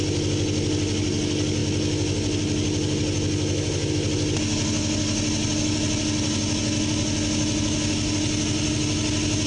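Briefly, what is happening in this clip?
A passenger boat's engine running steadily at cruising speed, with a hiss of water from the wake.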